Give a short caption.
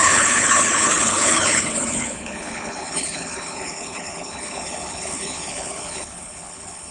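Metal lathe turning an aluminium end plug.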